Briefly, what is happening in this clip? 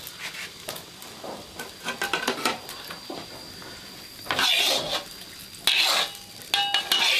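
Metal cookware clattering and scraping: a spatula and ladle scraping and knocking against a wok and cooking pot.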